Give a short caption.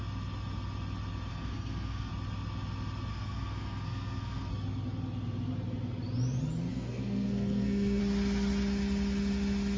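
Okuma MA-400HA horizontal machining center's CAT 40 spindle running unloaded.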